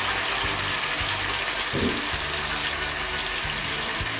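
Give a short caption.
Masala-coated pomfret frying in hot oil in a shallow frying pan: a steady sizzle that eases off slightly as it goes.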